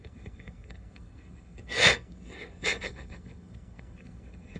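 A man laughing softly under his breath: a sharp, breathy burst about two seconds in and a smaller one about a second later.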